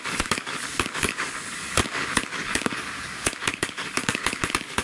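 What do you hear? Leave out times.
Avalon firecracker string going off: a hissing fuse with a couple of lone cracks.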